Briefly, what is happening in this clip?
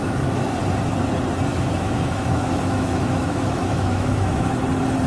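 Caterpillar 320D crawler excavator's diesel engine running steadily.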